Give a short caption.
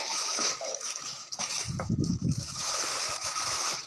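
Dye-soaked batik cloth and a white plastic sack handled wet, making splashing and rustling in uneven waves.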